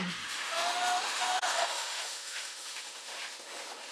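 Audience applause, fading away over a few seconds, with faint voices in the hall.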